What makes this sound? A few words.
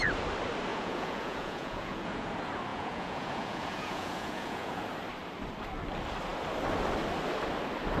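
ocean waves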